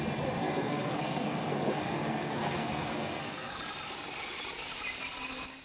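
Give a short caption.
Loaded double-deck car-carrier wagons rolling slowly over the rails during shunting, wheels squealing in a high steady squeal.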